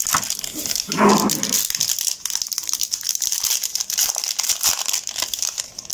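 Clear plastic packaging crinkling under the hands: a dense, continuous run of small crackles as trading-card packaging is handled and opened.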